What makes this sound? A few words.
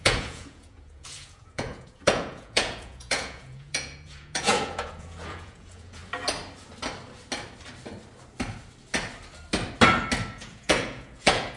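hammer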